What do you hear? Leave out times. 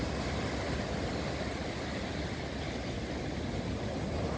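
Sea surf breaking and washing up a dark sand-and-pebble beach, a steady rush that swells and eases, with wind rumbling on the microphone.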